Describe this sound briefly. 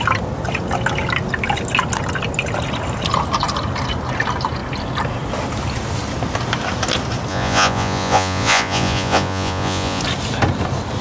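Coolant being poured from a plastic jug through a funnel into a car's coolant reservoir, the liquid gurgling and trickling. A few sharp clicks and knocks sound in between.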